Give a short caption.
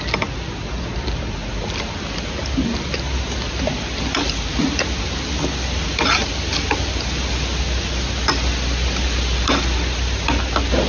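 Eating sounds: a metal spoon clicking and scraping in a glass bowl of açaí with tapioca flour, and mouth sounds of chewing.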